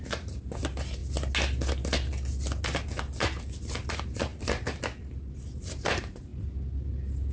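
A tarot deck being shuffled by hand: a quick, dense run of soft card slaps and flicks that thins out after about five seconds, with one sharper snap about six seconds in, over a steady low hum.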